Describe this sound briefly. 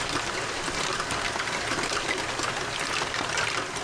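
A Lego Great Ball Contraption loop running, with dozens of small plastic balls clattering and tapping without let-up over the modules' pegged ramps, lifts and tracks.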